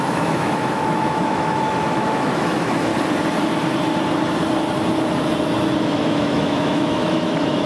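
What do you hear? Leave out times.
Overhead hoist lowering a helicopter underwater egress trainer module: a steady mechanical whir and rush of noise.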